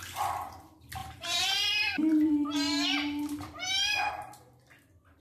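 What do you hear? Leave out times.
Young kitten meowing repeatedly while being bathed, about five high-pitched cries in a row.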